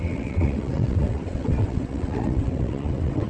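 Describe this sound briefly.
Passenger train running along the track: a continuous low rumble with irregular knocks of the wheels over rail joints.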